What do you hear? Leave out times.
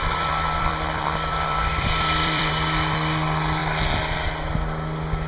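Small helicopter flying with its engine and rotor running steadily: a constant engine hum over a low rumble.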